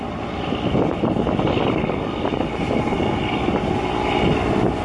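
Steady engine drone from a small fishing boat passing close, with wind buffeting the microphone.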